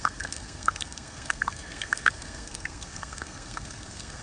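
Coffee dripping through a paper-filter dripper during a slow pour-over: scattered small, irregular drips and plinks over a low steady rumble.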